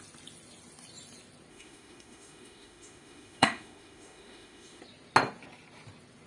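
Two sharp clinks on a glass bowl, about two seconds apart, as hot clarified butter is poured and scraped out onto flour; between them only a faint background.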